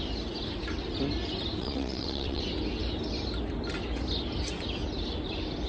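Outdoor background: a steady low rumble, like wind on the microphone, with small birds chirping now and then and a few light clicks.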